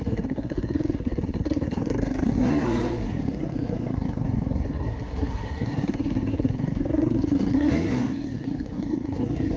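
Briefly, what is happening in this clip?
Yamaha WR450F single-cylinder four-stroke dirt bike engine running while riding, its revs dipping and climbing back several times as the throttle is rolled off and opened again.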